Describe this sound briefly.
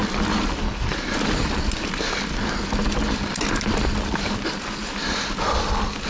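Mountain bike descending a dirt trail.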